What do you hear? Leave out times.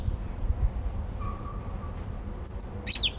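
European goldfinch singing: five bursts of rapid, high twittering and trills.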